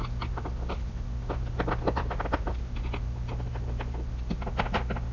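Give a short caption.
Screwdriver turning screws to tighten a plastic alarm-panel backplate to the wall: a run of small, irregular clicks and scrapes over a steady low hum.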